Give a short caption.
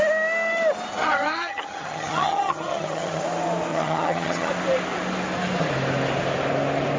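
Turbocharged Dodge drag cars running down the strip.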